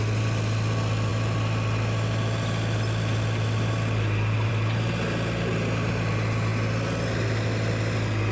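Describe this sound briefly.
JCB 3DX backhoe loader's diesel engine running steadily at close range, a loud, even low hum whose note shifts slightly now and then as the machine works.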